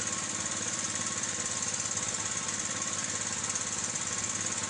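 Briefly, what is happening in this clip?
Outrigger fishing boat's engine running steadily, a rapid, even chugging drone.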